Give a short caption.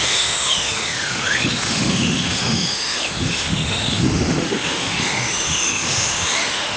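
Several electric on-road RC racing cars with brushless motors lapping a track. Their high-pitched motor whines overlap, rising and falling as the cars accelerate and brake.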